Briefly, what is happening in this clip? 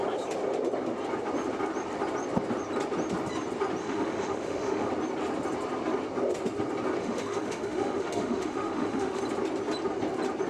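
Takamatsu-Kotohira Electric Railroad's vintage 5000-series car No. 500 running along the track, heard from its cab.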